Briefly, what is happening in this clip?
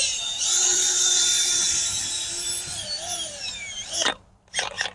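Cordless drill spinning a garden auger bit down into loose bed soil to bore a planting hole.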